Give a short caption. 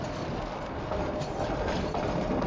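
Narrow gauge wooden passenger cars rolling slowly past.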